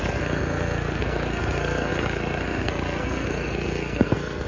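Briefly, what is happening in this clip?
1973 Snapper snowblower's engine running steadily while it clears snow.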